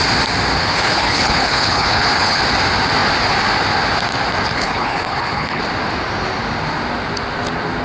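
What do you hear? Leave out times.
A train running past.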